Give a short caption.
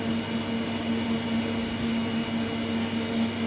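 A steady machine hum: a constant low drone with a thin high whine above it.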